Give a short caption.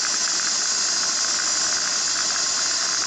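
Steady cabin noise of a Van's RV-9A light aircraft in cruise flight: engine, propeller and airflow blended into an even, high hiss that holds unchanged throughout.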